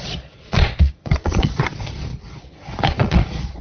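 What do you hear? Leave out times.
A green silicone rolling pin rolling out a sheet of dough on a silicone baking mat, making a series of irregular knocks and thuds as it is pushed back and forth and set down.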